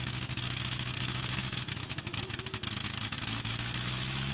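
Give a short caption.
Avro 504 biplane's rotary engine running on the ground.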